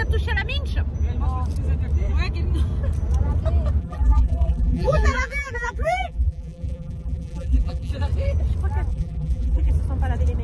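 Steady low rumble of a car driving, heard from inside the cabin, with women's voices talking over it.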